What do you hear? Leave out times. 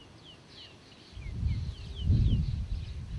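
Outdoor ambience of many birds calling: quick, repeated falling chirps and whistles, with a soft note repeated lower down.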